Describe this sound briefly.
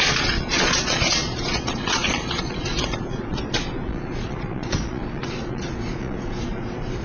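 A Pokémon card booster pack's foil wrapper being torn open.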